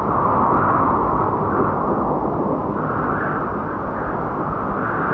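Small quadcopter drone (DJI Phantom 1) in flight, heard from its own onboard GoPro: a steady, dull rushing of the propellers with little treble that swells slightly a couple of times.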